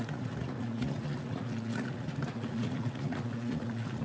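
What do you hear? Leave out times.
Magic Chef 20-pound washing machine in its wash agitation on an extra small load at the lowest water level: the motor hums steadily, with water churning and light splashing over it.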